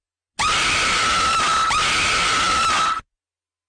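A woman's high-pitched scream, very loud and distorted, held on one wavering pitch for about two and a half seconds. It starts about half a second in and cuts off sharply.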